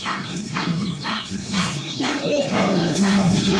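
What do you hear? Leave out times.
Brahman calf munching dry straw at a concrete trough: a long run of quick, regular crunches.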